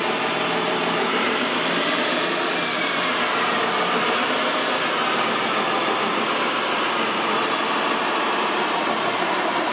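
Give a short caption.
Electric drive motors and hydraulic pump of a large RC wheel loader whirring steadily as it works its bucket arm and drives off.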